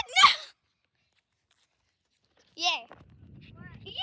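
A child's voice: a brief high shout right at the start, then about two seconds of dead silence, then a short rising-and-falling cry near the end.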